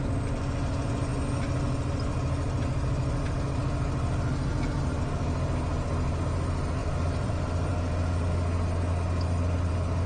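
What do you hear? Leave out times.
Truck's diesel engine heard from inside the cab while driving along a dirt road, a steady low drone.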